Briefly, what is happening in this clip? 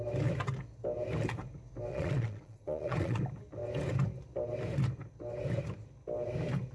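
Top-loading washing machine agitating a soapy load.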